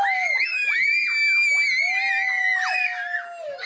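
Two young girls screaming with excitement: long, high-pitched shrieks held and overlapping, with a second voice squealing higher, and a fresh burst of shrieking near the end.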